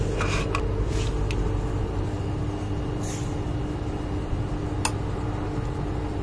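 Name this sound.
power plug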